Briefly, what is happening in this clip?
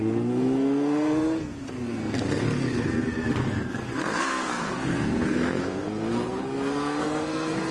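Motorcycle engine revving under the stunt rider's throttle.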